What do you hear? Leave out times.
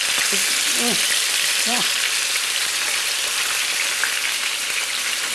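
Floured salt cod (baccalà) pieces sizzling steadily as they fry in olive oil in a nonstick pan.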